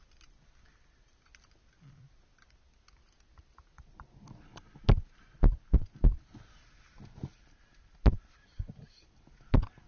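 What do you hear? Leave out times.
Climbing gear clinking and knocking: metal cams and carabiners on a trad rack jangling against each other and the rock, in irregular clusters of sharp clicks and heavier thuds.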